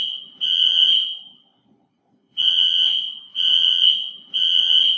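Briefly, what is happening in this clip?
Building fire alarm sounding a loud, high-pitched tone in a temporal-three pattern.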